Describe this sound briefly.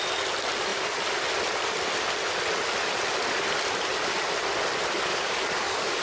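Mountain stream rushing over rocks in small cascades close by, a steady, loud wash of water.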